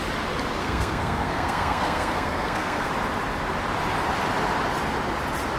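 Steady city street traffic noise: an even hiss of cars on the road.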